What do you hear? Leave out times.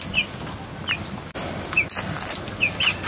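Domestic chickens calling softly.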